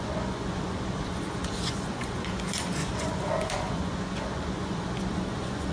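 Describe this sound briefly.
A few faint, scattered clicks of wooden craft sticks being picked up and set down on a tabletop, over a steady low background hum.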